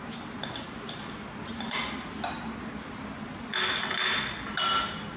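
Ceramic bowls and utensils clinking as small bowls are emptied into a mixing bowl: a few light taps, then three sharp, ringing clinks about half a second apart near the end.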